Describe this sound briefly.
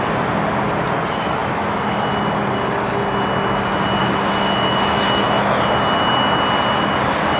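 A motor vehicle or machine engine running steadily with a low hum over a background hiss of outdoor traffic-like noise.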